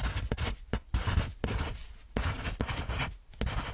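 Pencil writing on paper: a quick, uneven run of short strokes, several a second.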